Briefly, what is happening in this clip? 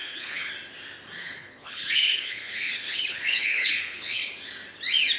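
A flock of caged cockatiels chirping and calling over one another without a break.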